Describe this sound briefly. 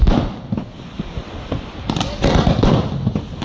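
Aerial fireworks bursting overhead: a string of sharp bangs coming in clusters, with quieter stretches between the volleys.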